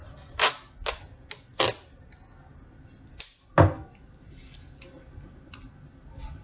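Hands handling a roll of tape and small objects on a tabletop: a handful of sharp clicks and knocks, one of them a duller knock about four seconds in, then fainter ticks.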